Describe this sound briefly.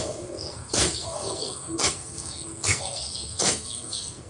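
Hand tool striking into weeds and ground as they are cleared by hand.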